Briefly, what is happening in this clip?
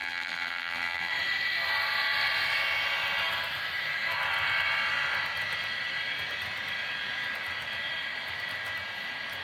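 Model freight train with diesel locomotives running on layout track, giving a steady running noise and a thin whine.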